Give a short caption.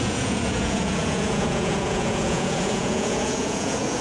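Airliners passing low overhead on final approach with landing gear down, their engines giving a steady loud rumble with a high whine and a slow sweeping, phasing change in tone as each plane moves overhead. The sound changes abruptly several times where passes of different planes are spliced together.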